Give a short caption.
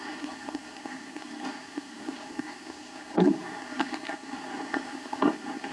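Bubble wrap being handled and pulled off a long object, with faint crinkling and scattered crackles.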